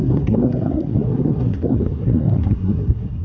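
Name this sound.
wind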